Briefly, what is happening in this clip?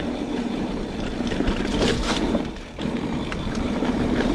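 Mountain bike riding down a rough trail.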